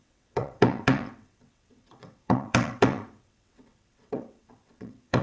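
Mallet blows on a chisel chopping dovetail waste in pine end grain. The sharp knocks come in quick groups of three, with a few softer taps between the groups.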